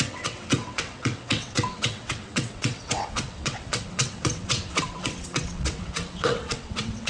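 Wooden pestle pounding garlic and chilies in a Thai clay mortar: a steady run of sharp strikes, about three or four a second, with one harder strike near six and a half seconds in.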